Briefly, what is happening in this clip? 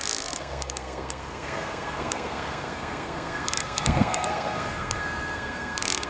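Hardy Ultralite CC 1000 fly reel ratcheting in repeated short bursts of clicking while a hooked chub is played on a light 2-weight rod. A steady rush of shallow river water runs underneath.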